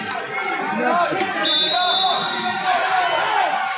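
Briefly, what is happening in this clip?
Indistinct chatter of many spectators and coaches in a large echoing gym.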